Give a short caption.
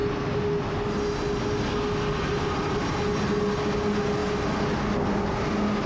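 Sawmill log-deck chain conveyors and debarker machinery running: a steady mechanical din with a constant hum and a lower drone that comes and goes.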